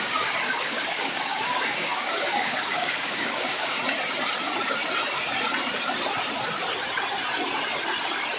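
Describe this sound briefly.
Small waterfall splashing down stepped rock ledges: a steady rushing spatter of falling water.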